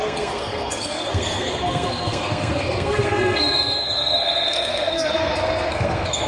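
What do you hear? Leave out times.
Handball game in a large, echoing sports hall: players' shouts and calls, the ball bouncing on the court, and three short, high referee's whistle blasts.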